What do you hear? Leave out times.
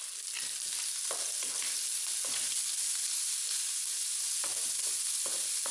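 Diced calabresa sausage, bacon, onion and garlic sizzling in olive oil in an electric skillet.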